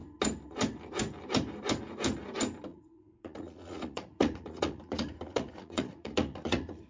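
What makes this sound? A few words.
hammer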